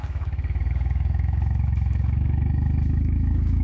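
Mitsubishi Lancer Evolution X's freshly rebuilt 2.0-litre turbocharged four-cylinder running steadily at idle, heard at the exhaust; it grows a little louder about half a second in, then holds.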